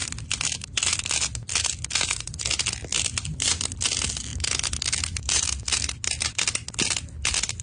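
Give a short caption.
Crunchy slime squeezed and pulled by hand, a dense run of crackling clicks.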